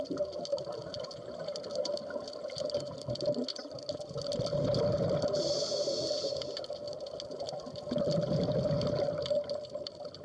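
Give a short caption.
A scuba diver breathing through a regulator underwater: a short hiss on each inhale.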